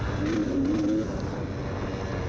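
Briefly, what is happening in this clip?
Enduro dirt bike engine revving hard on and off the throttle.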